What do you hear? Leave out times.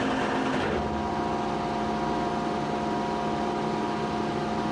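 Milling machine running, its large end mill cutting aluminium block stock in a steady whirring machining noise.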